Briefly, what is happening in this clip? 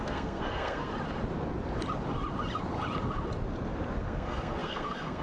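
Steady rushing of wind on the microphone mixed with waves washing against the jetty's rocks.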